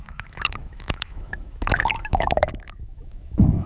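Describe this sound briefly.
Underwater sound through a camera housing: water gurgling and sloshing with frequent irregular clicks and knocks over a low rumble.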